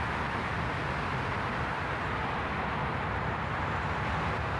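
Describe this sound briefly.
Metro-North GP40FH-2 diesel locomotive with a turbocharged EMD V16 engine, running steadily as it approaches.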